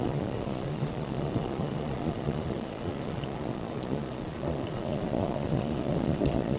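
Thunder from a thundersnow storm: a low, rolling rumble that keeps going and swells louder near the end.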